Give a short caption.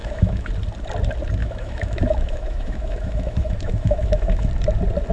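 Water sloshing and gurgling, heard underwater just below the surface, over a low rumble and scattered small crackles and clicks.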